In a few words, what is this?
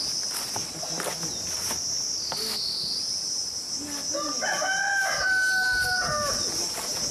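rooster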